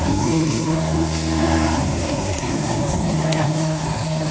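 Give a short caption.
An engine idling steadily nearby, a low even hum that carries the whole time, with the hiss of an aerosol spray can being sprayed on and off over it.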